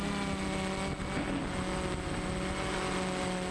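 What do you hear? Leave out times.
A camera drone's electric motors and propellers whining steadily over wind rush.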